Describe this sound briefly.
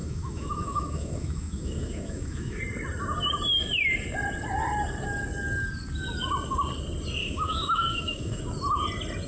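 Wild birds calling.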